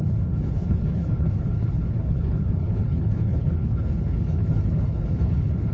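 Steady, loud low rumble inside a Boeing 777-200's cabin on short final approach: the engines and the air rushing past the fully extended landing flaps, with a faint steady high whine. The aircraft has not yet touched down.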